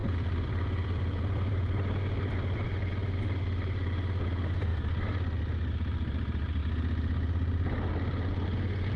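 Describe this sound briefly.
Yamaha Super Ténéré parallel-twin motorcycle engine running steadily under way.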